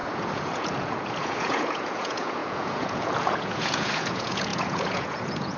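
A river flowing steadily, water rushing and lapping, with a few sharper splashes about three to three and a half seconds in.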